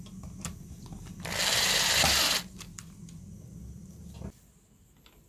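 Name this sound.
drill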